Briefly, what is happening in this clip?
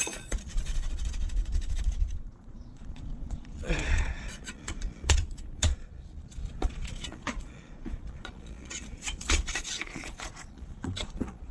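Steel pointing trowel scraping excess mortar out of flagstone joints and knocking it into a plastic bucket.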